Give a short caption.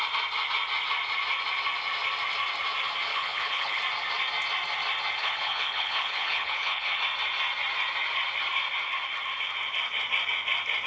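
Model freight train running past: the small metal wheels of the locomotive and cars rattle and clatter steadily on the model track, with a whir from the running gear.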